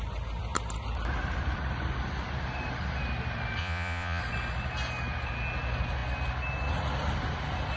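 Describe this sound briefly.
Heavy diesel construction machinery running steadily.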